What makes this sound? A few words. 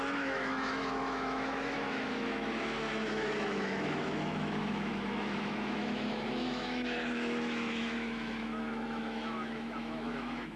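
race car engine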